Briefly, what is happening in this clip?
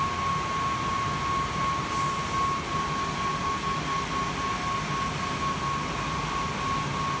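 Kärcher CBC rollover car wash's drying blowers running steadily over a car, an even roar with a steady high whine.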